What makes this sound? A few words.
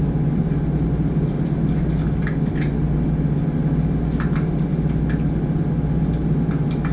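tin can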